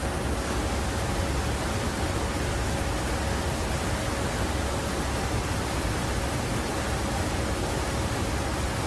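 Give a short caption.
Steady loud roar of a military transport aircraft in flight, heard inside its cargo hold: an even rush over a deep rumble, with a steady whine held on one pitch.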